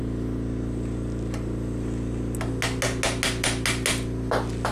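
A mallet tapping a brass sousaphone slide tube, held on a steel expander, while a torch heats its soldered end to unsolder it. A quick run of about seven sharp taps starts nearly three seconds in, then three more spaced-out taps near the end, over a steady hum.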